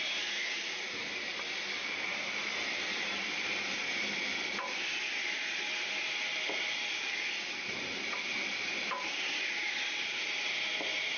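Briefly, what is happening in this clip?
Cross-cut circular saw running steadily at speed just after being switched on: a continuous high whirring hiss from the motor and spinning blade.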